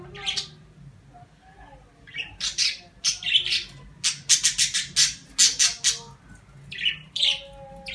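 A small pet Australian parrot giving short, harsh squawks and chirps: one call about half a second in, then quick runs of several calls a second from about two and a half seconds in.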